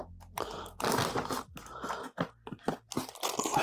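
Clear plastic fish shipping bag crinkling and rustling in irregular bursts as it is handled and opened.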